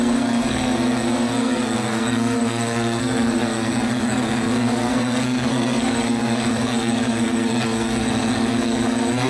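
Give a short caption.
Micro hexacopter's six small Turnigy 1811 brushless outrunner motors and propellers buzzing steadily in flight, heard up close from the camera mounted on the frame.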